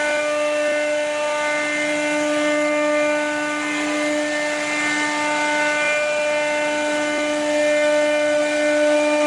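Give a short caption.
CNC router spindle carving a wooden door panel.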